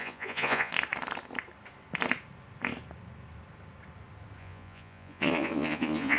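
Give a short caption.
Mouth pressed against a bare leg blowing raspberries on the skin in mock eating.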